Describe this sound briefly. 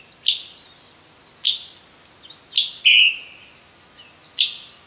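Male scarlet tanager repeatedly giving its chip-burr call.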